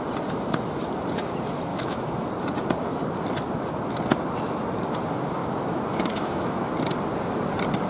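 Winchester outdoor knife shaving thin curls off a half-dry pine stick to make a feather stick: a run of short scraping strokes with small clicks and crackles of wood.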